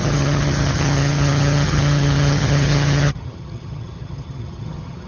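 Maple sap boiling hard in a stainless evaporator pan: a loud, steady rush with a low hum, cutting off suddenly a little over two and a half seconds in. After that a wood fire crackles quietly in an open stove firebox.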